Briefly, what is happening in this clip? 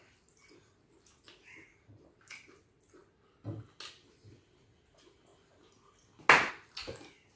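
A person eating: scattered short clicks of chewing and handling food, with one sharp knock.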